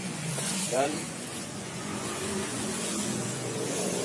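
A motor vehicle's engine running with a steady low hum, with one short spoken word about a second in.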